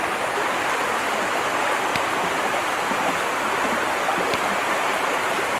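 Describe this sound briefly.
Mountain stream flowing steadily, an even rushing of water.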